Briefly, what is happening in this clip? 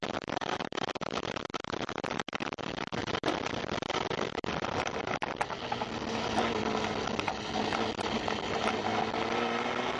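Formula Vee race car's air-cooled Volkswagen flat-four running hard at racing speed, heard from the open cockpit over a loud rush of wind and road noise.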